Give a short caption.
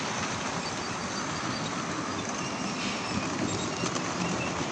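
Model locomotives and coaches running on the layout's track: a steady whirr and rattle of motors and wheels on the rails.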